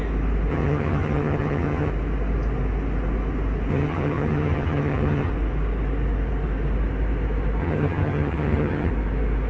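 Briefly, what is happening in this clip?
Steady cabin noise of a jet airliner in flight, heard inside the cabin: an even, low rumble of the engines and the air rushing past the fuselage.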